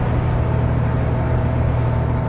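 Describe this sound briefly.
Ship's deck crane lowering a heavy load: a steady low machinery drone with a whine of several steady tones.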